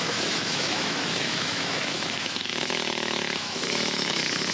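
Several enduro motorcycle engines running hard as their riders try to drive out of deep mud, the rear wheels digging in. About halfway through, one engine holds a steady high note for roughly a second.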